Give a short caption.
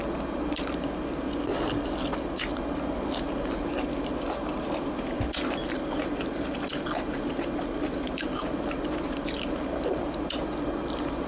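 Close-up eating sounds of oven-roasted chicken wings being bitten and chewed: scattered crisp crunches and wet mouth clicks.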